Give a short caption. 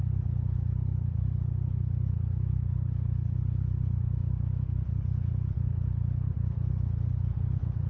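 2014 Yamaha FZ-09's 847 cc inline-three engine running at a steady pitch, heard from the bike itself, with no revving up or down.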